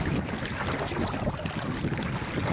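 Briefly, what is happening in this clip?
Wind buffeting the microphone in a steady low rumble, with small waves lapping and slapping against a kayak's hull on choppy water in scattered short splashes.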